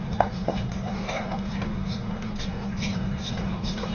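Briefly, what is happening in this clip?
Siberian husky puppy licking and chewing juicy watermelon flesh from a hand-held wedge: irregular wet smacks, slurps and clicks of her mouth and teeth, over a faint steady hum.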